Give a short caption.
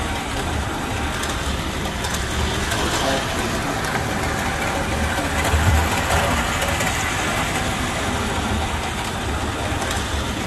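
Model steam locomotive running laps on a small circle of track.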